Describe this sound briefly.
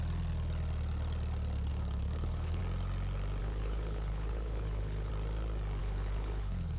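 Sporting-trials car engine running loudly at low, fairly steady revs as the car crawls over a grassy slope.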